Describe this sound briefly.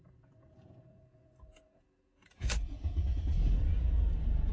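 Mercedes-Benz CLK320's V6 engine started with the key: a few clicks from the key and ignition.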